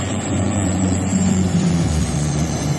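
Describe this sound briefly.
Propeller engines of a Canadair firefighting water bomber passing low overhead.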